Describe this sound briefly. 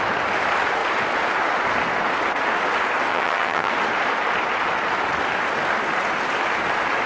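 Large audience in a concert hall applauding steadily.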